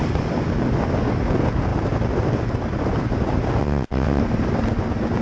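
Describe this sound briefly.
Small-block Chevy V8 with a Flowmaster exhaust, driving a 1986 Monte Carlo SS at road speed, heard from beside the rear wheel with tire and wind noise.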